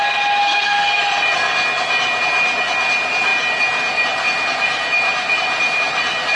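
O gauge model trains running on the layout, giving a steady hiss and rolling noise with a high whine throughout. A locomotive sound system's whistle tone carries on from before and ends about one and a half seconds in.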